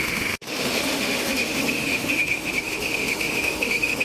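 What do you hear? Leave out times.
The engine of a tractor-and-tanker orchard spraying rig running steadily.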